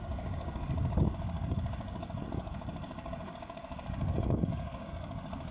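Small harbour workboat's diesel engine running steadily with a pulsing hum, and two brief low swells of rumble.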